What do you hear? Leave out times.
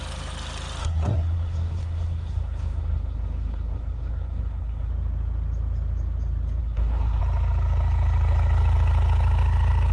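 Rebuilt 2.0-litre four-cylinder turbo engine in a Mk3 Ford Focus idling. It is heard first close up under the bonnet with a thin steady whine.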